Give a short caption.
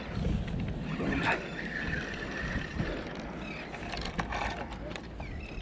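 Wind rumbling steadily on the microphone over the sea, with faint distant voices and a few sharp clicks.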